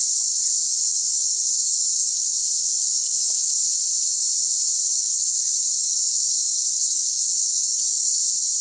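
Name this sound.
insects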